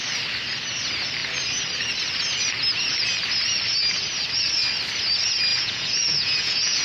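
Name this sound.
quail chicks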